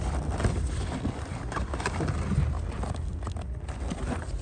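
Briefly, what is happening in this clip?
Garden plant leaves rustling and crackling irregularly as they are pushed aside by a gloved hand and brush close against the phone.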